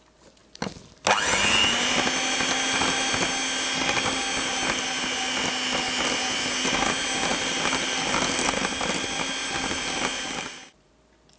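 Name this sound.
hand mixer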